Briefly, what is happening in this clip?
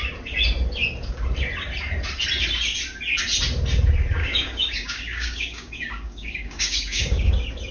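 Several pet budgerigars chattering and chirping in quick, high-pitched bursts that come and go the whole time.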